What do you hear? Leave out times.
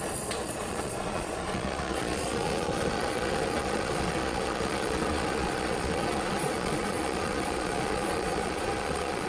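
Hand-held gas blowtorch on a canister.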